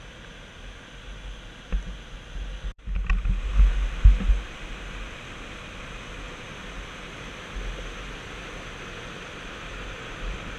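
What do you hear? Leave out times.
Steady rush of whitewater from a river waterfall spilling over ledge rock, running at low flow.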